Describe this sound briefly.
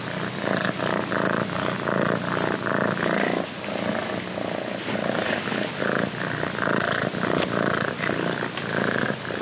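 A ginger domestic cat purring faintly and steadily.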